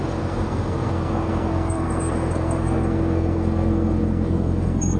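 C7 Corvette's V8 running at low revs with a deep, steady burble as the car creeps past at walking pace, growing slightly louder toward the end.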